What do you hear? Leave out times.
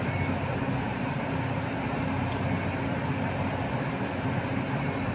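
Steady low hum and fan rush from power-plant substation equipment and a cooling tower running continuously.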